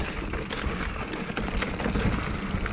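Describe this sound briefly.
Mountain bike ridden fast over a dirt trail.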